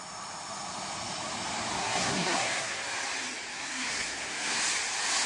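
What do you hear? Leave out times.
Passenger train in PKP Intercity coaches passing at speed close by.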